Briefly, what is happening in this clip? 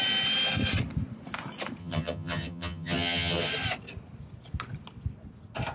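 Cordless drill/driver backing out the sheet-metal screws of an air conditioner condenser's electrical access panel.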